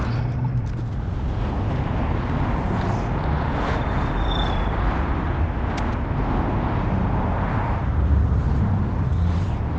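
Steady rumble of skate wheels rolling on pavement. A short high beep comes about four and a half seconds in, and a single sharp click follows about a second later.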